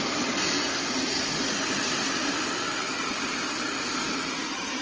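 Shop vacuum running steadily, sucking broken glass and debris out of a skid steer's windshield frame.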